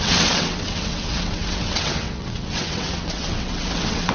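Thin plastic shopping bags rustling and crinkling as hands rummage through them, in several bursts that swell and fade.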